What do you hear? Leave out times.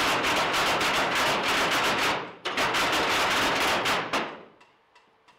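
Wooden noise-maker sculpture clattering loudly in a dense, rapid run of strikes.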